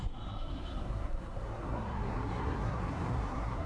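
Steady, loud rumble of road traffic or vehicle engines, with a thin high tone in about the first second.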